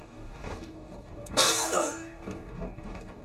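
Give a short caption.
Steady low drone of a Scania timber truck heard from inside the cab.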